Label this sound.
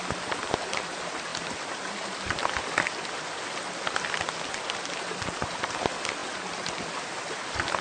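rain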